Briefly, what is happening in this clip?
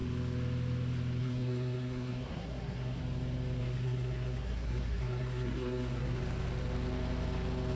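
Toro GrandStand stand-on mower's engine running with the blades engaged, cutting tall overgrown grass.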